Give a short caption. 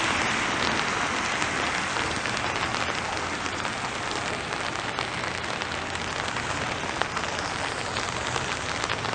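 Steady hiss of rain falling on wet pavement, with the low rumble of passing traffic swelling now and then.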